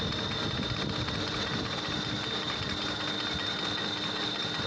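Metal lathe running with a borewell pump shaft and its new steel sleeve (bush) chucked in it: a steady mechanical running sound with a constant high whine.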